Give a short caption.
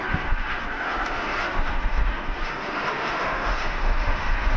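Business jet's engines running at climb power as it climbs away, a steady jet noise with a whine that slides slowly down in pitch as the aircraft recedes.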